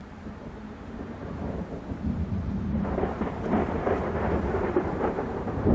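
Thunder rumbling and growing louder over several seconds, then a sudden loud thunderclap near the end as lightning strikes close by.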